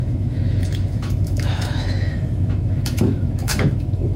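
Handling of paper and sticky tape on a tabletop: a few small clicks and taps and a brief soft rustle, over a steady low hum.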